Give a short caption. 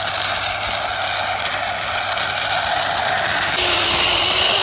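Plastic toy tank truck pushed by hand along a rough concrete wall, its wheels giving a steady rattling, grinding rolling noise.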